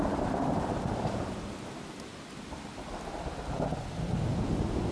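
Thunder rumbling, with rain falling. One roll breaks in suddenly and fades over about three seconds, and a second, softer roll comes about three and a half seconds in.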